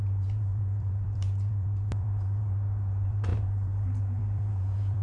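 A steady low electrical hum in the room, with a few light knocks, the sharpest about three and a half seconds in.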